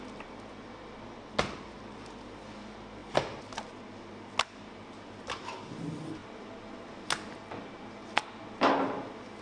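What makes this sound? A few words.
knocks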